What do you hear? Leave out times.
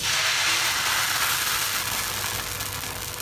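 Ragi and moong dal dosa batter sizzling as it lands on a hot dosa tawa.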